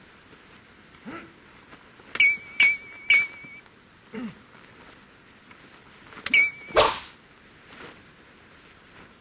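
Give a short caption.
Swords clashing.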